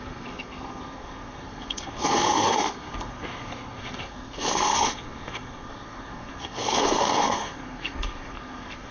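A person slurping instant cup ramen noodles off chopsticks: three loud slurps, about 2, 4.5 and 6.5 seconds in, the middle one shortest.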